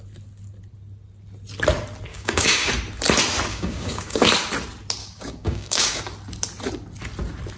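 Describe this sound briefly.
Hands squishing and stretching a large mass of slime: sticky, crackling clicks and squelches in three bursts, with quieter pauses between.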